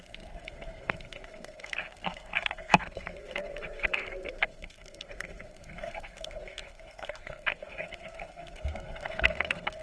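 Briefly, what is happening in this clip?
Underwater sound picked up by a camera held below the surface: water moving and bubbling in recurring swells, with many sharp clicks scattered throughout.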